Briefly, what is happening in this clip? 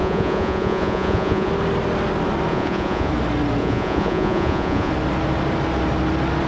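Case 320TR skid steer's diesel engine running hard while towing a stuck 26,000 lb box truck on a rope.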